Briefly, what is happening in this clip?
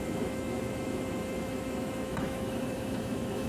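1974 Monarch Model 80 engine lathe running under power: a steady hum with one constant tone from the spindle drive and gearing. Several sharp clicks come through it, from the carriage apron levers being worked.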